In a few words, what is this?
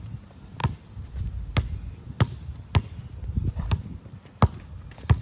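basketball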